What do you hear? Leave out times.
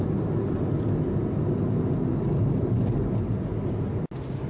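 Steady road and engine noise inside a car's cabin while cruising at highway speed, mostly low rumble.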